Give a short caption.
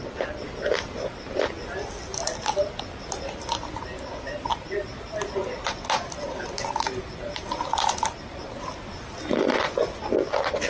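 A person biting and chewing food up close to the microphone: scattered crisp clicks and crunches.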